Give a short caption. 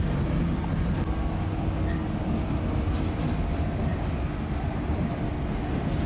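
Running noise inside a moving local electric train: a steady, loud rumble of wheels on rail.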